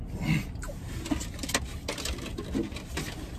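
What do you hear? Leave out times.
Chewing and mouth sounds from a man eating a sandwich, with a few short low 'mm' sounds, over a steady low rumble inside a pickup truck's cab.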